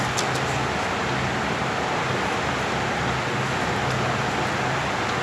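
Steady background hiss with a faint low hum, and a few soft crinkles of paper being folded by hand near the start.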